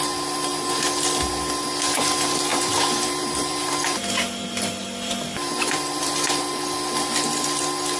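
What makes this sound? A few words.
mouse clicks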